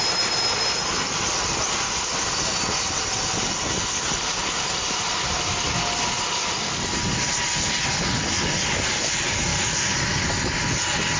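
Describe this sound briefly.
Erickson S-64 Air-Crane helicopter running on the ground with its rotors turning: a loud, steady turbine whine over the rotor noise.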